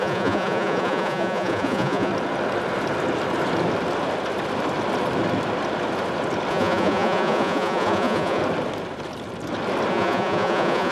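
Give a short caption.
Heavy rain pouring down, heard from inside a car.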